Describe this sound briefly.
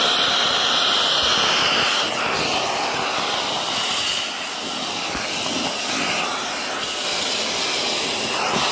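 Hilti VC 40-MX wet/dry vacuum running and sucking up dust and debris through its hose, a steady rushing hiss that shifts in pitch as the nozzle moves over floor and bench.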